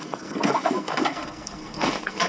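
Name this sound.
scrap metal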